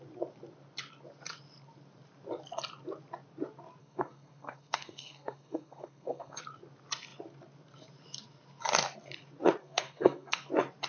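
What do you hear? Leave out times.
A person chewing mouthfuls of spicy pork curry and rice.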